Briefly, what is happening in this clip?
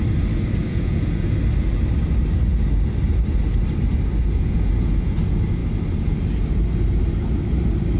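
Jet airliner's engines heard from inside the cabin while taxiing: a steady low rumble with faint steady whining tones above it.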